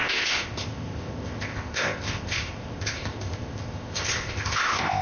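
Metal clattering and scraping as the CNC router's aluminium rail and steel leg frame are handled and shifted into place. There are three bursts, the longest and loudest near the end with a short squeak.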